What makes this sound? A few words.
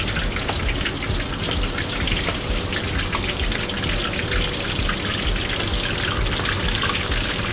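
frying oil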